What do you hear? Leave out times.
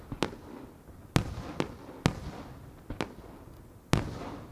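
Aerial firework shells bursting in a series of sharp bangs, each with an echoing tail.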